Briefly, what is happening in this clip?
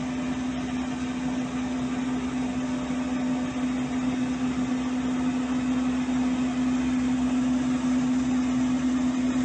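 Sumitomo HA60C crawler asphalt paver's diesel engine running with a steady hum, growing gradually louder as the paver creeps off the self-loader truck on its tracks.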